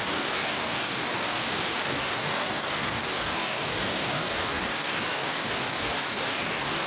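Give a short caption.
Tall waterfall plunging into a pool: a steady, unbroken rush of falling water, heavy in hiss.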